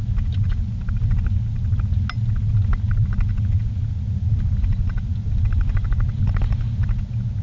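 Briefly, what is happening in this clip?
A moving car's engine and tyre noise heard from inside the cabin as a steady low rumble, with a few faint knocks and rattles scattered through.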